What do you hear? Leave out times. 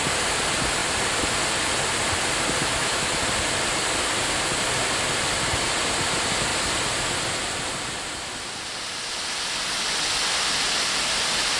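Crabtree Falls' cascades on Crabtree Creek rushing over rock, in high flow after heavy rain: a steady, loud roar of falling water.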